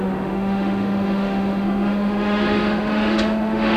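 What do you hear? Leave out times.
Dennis Dart SLF bus heard from inside the saloon as it pulls away.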